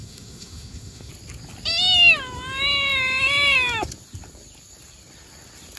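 A cat meowing once: a single long meow of about two seconds that starts high, dips and then holds level before stopping abruptly.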